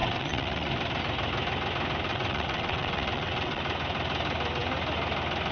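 Sonalika DI 750 tractor's diesel engine running steadily.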